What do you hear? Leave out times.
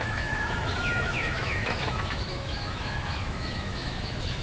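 Birds chirping and calling again and again, short chirps with a few brief rising glides, over a low steady background rumble.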